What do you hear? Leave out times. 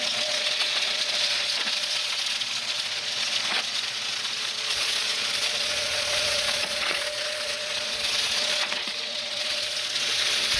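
Vacuum cleaner running with a steady motor whine, crackling as it sucks up crunchy debris.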